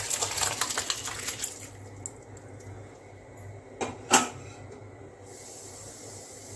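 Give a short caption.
Curdled milk and whey poured into a cloth-lined strainer.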